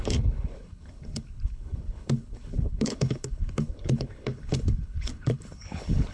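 A freshly landed rabbitfish flopping on a skiff's deck: a string of irregular sharp slaps and knocks against the hull.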